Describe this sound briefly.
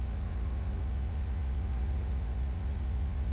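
Steady electrical mains hum with its stack of low overtones.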